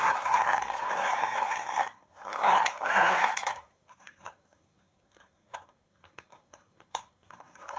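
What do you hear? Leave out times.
Plastic toy excavator's gear mechanism whirring and grinding in long bursts as it is worked by hand, with a steady buzzing tone.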